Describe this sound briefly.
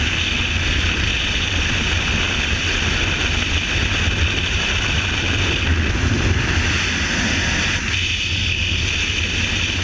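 Freefall wind rushing over a helmet-mounted camera: a loud, steady rush with a deep rumble underneath and a hiss on top.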